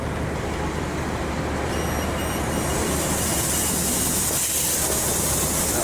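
City street traffic: a steady rumble that swells as a vehicle passes, with a short sharp hiss a little before the end.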